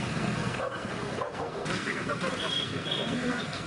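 Indistinct voices over loud, steady outdoor street noise.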